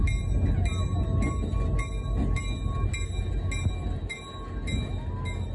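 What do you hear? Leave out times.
A Union Pacific diesel locomotive rolling slowly past at close range with a deep, steady engine rumble.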